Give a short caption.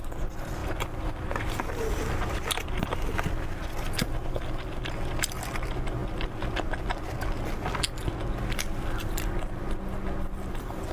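Close-miked biting and chewing of food, many small wet clicks of the mouth over a steady low background hum.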